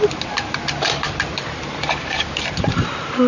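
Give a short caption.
Pestle knocking and grinding in a clay mortar: a run of quick, irregular taps.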